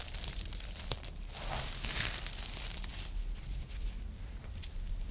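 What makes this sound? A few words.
soap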